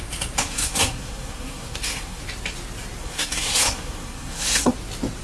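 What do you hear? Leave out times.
SOG Salute folding knife's clip-point blade slicing through corrugated cardboard.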